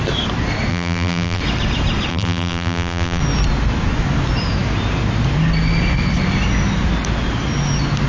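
Woodland ambience: scattered short bird calls and a quick chirping trill about one and a half seconds in, over a steady background hiss, with a faint low hum that comes and goes.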